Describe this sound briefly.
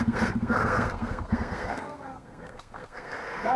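Bajaj Pulsar N250's single-cylinder engine running at low speed.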